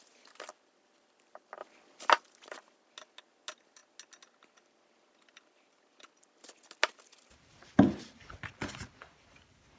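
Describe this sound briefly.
Metal parts of the Van Norman Model 12 mill's table feed gearbox clicking and clinking as part of the drive shaft is fitted into the housing by hand. Scattered light clicks.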